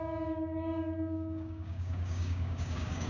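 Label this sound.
train horn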